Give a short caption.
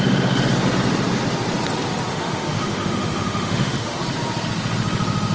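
Yamaha VMAX1200's V4 engine running under way, heard from an onboard camera on the motorcycle.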